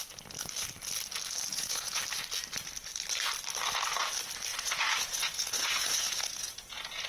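Thin plastic shrink-wrap being peeled and torn off a clear plastic screwdriver-bit case, crinkling irregularly with a few louder sharp crackles partway through.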